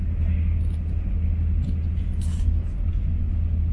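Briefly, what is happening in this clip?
Passenger train running at speed, heard from inside the carriage: a steady low rumble with a few faint clicks.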